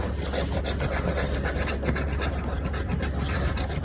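Scratch-off lottery cards being scratched with a coin: quick, irregular strokes of the coin edge rubbing the latex coating off the card.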